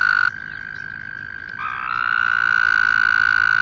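American toads trilling. One long, steady, high-pitched trill breaks off about half a second in while a fainter trill carries on beneath it. A second loud trill then starts about one and a half seconds in, rising slightly in pitch at its start.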